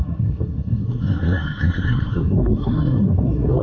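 A horse whinnying: one high, wavering call about a second long, starting about a second in. It sounds over the hoofbeats of a horse cantering on sand arena footing.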